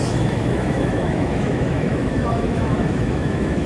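Steady low hum of supermarket background noise from refrigerated display cases and ventilation, with faint voices in the distance.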